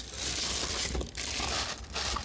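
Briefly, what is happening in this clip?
Clear plastic wrapping bag crinkling and rustling irregularly as a metal laptop stand is handled and pulled out of it.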